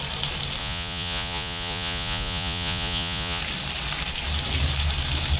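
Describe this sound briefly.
Masala-coated pomfret shallow-frying in hot oil in a non-stick pan: a steady sizzle.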